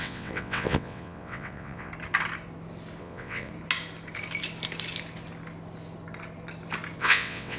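Plastic toy building bricks clicking and clattering as they are handled and pressed together, a scatter of short sharp clicks, the loudest just after seven seconds.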